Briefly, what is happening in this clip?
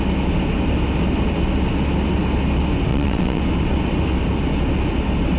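Steady rumble and road noise of a moving vehicle, unchanging throughout, with a few faint ticks.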